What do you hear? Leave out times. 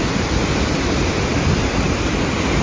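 Water blasting out of a dam's outlet into the river below: a loud, steady rush of spray and whitewater.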